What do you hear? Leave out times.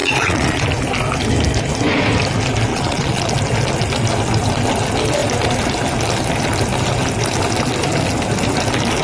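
Mushroom curry sizzling and bubbling in a pan as its sauce cooks down.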